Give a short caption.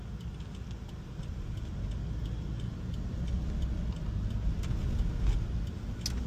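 Low road and tyre rumble heard inside the cabin of a Toyota Prius hybrid as it moves off, growing slowly louder as the car gathers speed.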